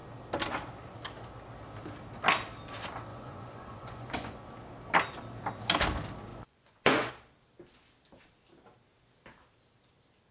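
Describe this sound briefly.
Scattered sharp clicks and knocks over a steady low hum, which drops away suddenly.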